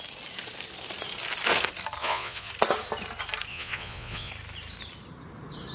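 Mountain bike tyres rolling over a leaf-strewn gravel forest path, the sound building as the bike passes close, with a few sharp crunches and clicks about one and a half to two and a half seconds in. Birds chirp in the second half.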